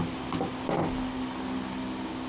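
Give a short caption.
Sharp metal clicks and knocks from hand tools and a Trigg A200 brake caliper being taken apart.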